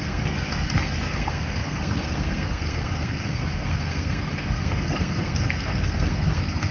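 Aquarium water circulation running: a steady, even rush of splashing water.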